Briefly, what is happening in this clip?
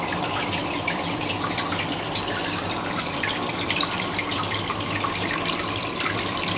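Aquarium filter water trickling and splashing steadily into the tank, with many small drips and a faint steady hum underneath.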